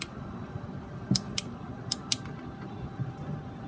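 Sharp plastic clicks, about six in quick pairs, from fingers working a small battery box switch for LED lights and handling LEGO parts.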